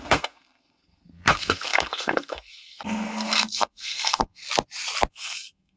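A car tyre rolling over and crushing sealed packets of crisps: the bags burst with sharp pops amid crunching and crackling of the chips. A few sharp cracks come at the very start, then a short pause before the main crunching.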